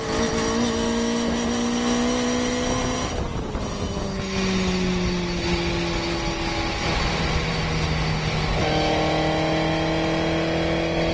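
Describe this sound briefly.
In-car sound of a Morgan racing car's small engine under load at speed.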